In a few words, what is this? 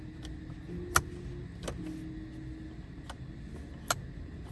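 car controls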